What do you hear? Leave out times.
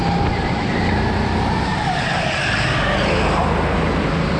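Go-kart's motor heard from the driver's seat, its pitch rising and falling in long sweeps as it speeds up on the straights and slows for the corners, with short bursts of tyre squeal in the turns.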